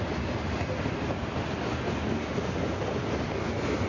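Covered hopper cars of a long freight train rolling past: steady rumble and rattle of steel wheels on the rails.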